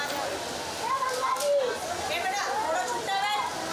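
Several children's high-pitched voices chattering over one another, with no single voice standing out.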